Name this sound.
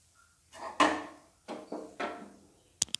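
frying food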